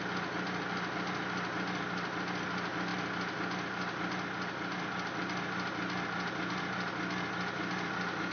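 Milling machine running steadily with a steady whine over a low, evenly pulsing hum, spinning the cutter used to sweep the combustion chamber of a Harley panhead cylinder head.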